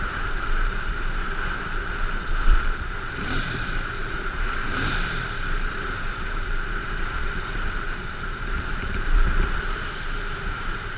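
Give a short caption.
G-max 150 motorcycle riding along, its engine running steadily under wind noise on a helmet-mounted camera's microphone.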